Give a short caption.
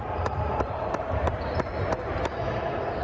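A basketball dribbled and bouncing on a hardwood gym floor during play, with brief high squeaks from shoes on the court, all echoing in a large hall.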